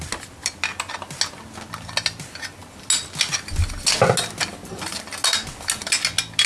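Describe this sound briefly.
Light clicks and scrapes of small hand tools on the plastic parts of a model car.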